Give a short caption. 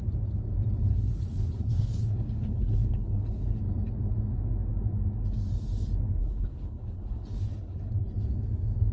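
Car driving on the road.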